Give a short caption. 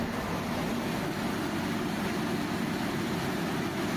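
Touchless automatic car wash gantry running.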